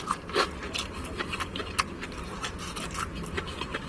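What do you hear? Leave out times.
Close-up crunching and chewing of KFC Extra Crispy fried chicken: the breading crackles in many short, sharp snaps as it is bitten, chewed and pulled apart.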